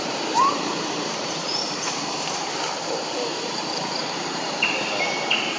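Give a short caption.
Steady outdoor background noise with groups of short high chirps.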